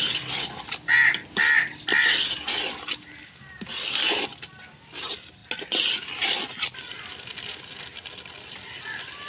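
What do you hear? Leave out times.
A perforated metal spoon stirs and scrapes a thick, crumbly milk-and-sugar mixture around an aluminium pot in irregular strokes, with light metallic clinks against the pot. The mixture is being stirred dry as the water from the added sugar cooks off.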